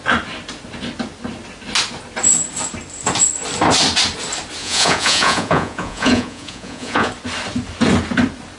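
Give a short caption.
Scattered knocks and clicks of flat-pack furniture panels and fittings being handled and fitted together by hand.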